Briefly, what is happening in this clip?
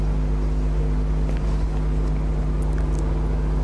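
A loud, steady low hum with a buzzing drone of several fixed tones and a light hiss, holding level throughout.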